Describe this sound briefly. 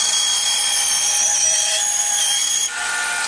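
Band saw running and cutting through a block of figured maple, the blade noise topped by a steady high whine.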